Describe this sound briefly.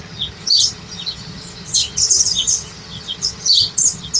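Small birds chirping: a dense run of short, high chirps.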